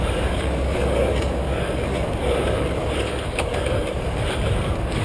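Wind rushing over the microphone of a camera riding on a mountain bike, with the tyres rumbling and the bike rattling over a dirt trail, and a few sharp clicks about three and a half seconds in.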